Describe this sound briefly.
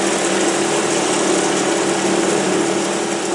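Outboard motor of a small aluminium boat running steadily under way, with water and wind rushing past.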